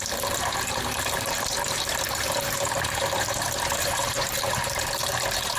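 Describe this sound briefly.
Small tabletop waterfall fountain running: thin streams of water pouring from pot to pot, a steady trickling and splashing.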